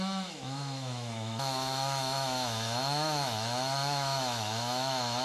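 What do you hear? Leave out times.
Proquip MS 5800 two-stroke chainsaw revving up and cutting through a tamarind trunk. Its engine pitch rises and sags again and again as the chain bites into the wood.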